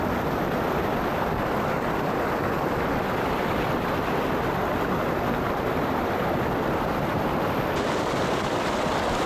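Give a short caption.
Rushing water of a waterfall: a steady, dense hiss with no pitch.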